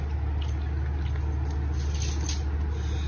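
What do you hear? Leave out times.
Fingers mixing and squeezing biryani rice on a banana leaf make soft, irregular small clicks over a steady low hum.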